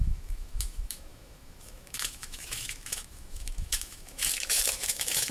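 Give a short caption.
Small plastic bags of diamond painting drills crinkling as they are picked up and set down on a plastic-film-covered canvas, in irregular clusters of rustling.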